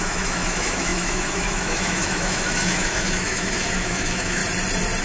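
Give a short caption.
Steady hiss with a faint low hum and no distinct events: kitchen room tone.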